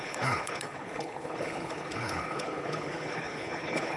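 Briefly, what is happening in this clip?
Fat-tire e-bike being ridden on a trail: a steady hum from the tyres and the electric drive, with a faint steady whine over it and a few sharp rattling clicks. Two short low sounds fall in pitch.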